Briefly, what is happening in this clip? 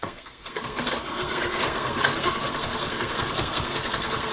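High-shank domestic sewing machine stitching a quilted line.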